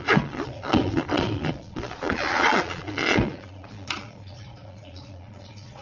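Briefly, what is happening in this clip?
Hands squeezing and rubbing a filled long latex balloon.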